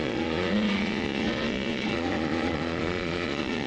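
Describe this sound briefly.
Honda CRF300L's single-cylinder four-stroke engine running under way, its note rising and falling with the throttle, over a steady rush of wind and road noise.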